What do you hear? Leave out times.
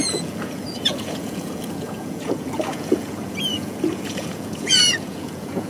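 Gulls giving short, high calls several times.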